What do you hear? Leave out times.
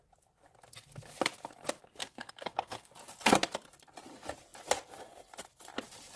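Clear plastic blister packaging and cellophane wrap of an action figure being opened by hand.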